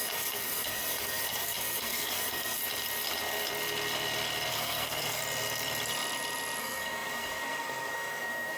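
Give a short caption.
CNC mill cutting a counterbore into 15-series 80/20 aluminum extrusion with a two-flute 13/16-inch end mill: a steady spindle whine over the noise of the cut, with frequent sharp ticks from flying chips.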